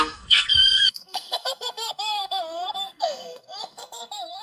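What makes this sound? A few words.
laughter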